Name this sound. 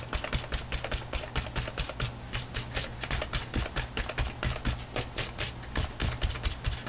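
sponge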